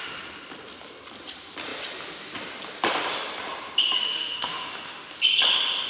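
Badminton rackets striking a shuttlecock back and forth in a rally: about six sharp smacks roughly a second to a second and a half apart, each echoing through a large hall.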